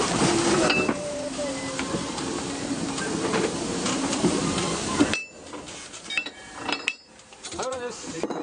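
Metal clinks and knocks from the coupler of a small narrow-gauge steam locomotive as it is coupled up by hand. For about the first half a steady hiss runs under them, then cuts off suddenly.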